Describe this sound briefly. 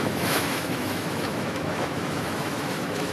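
Wind and sea noise aboard a moving boat, with a low engine hum beneath.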